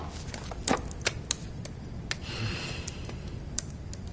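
Irregular clicks of typing on a laptop keyboard, faint and sparse.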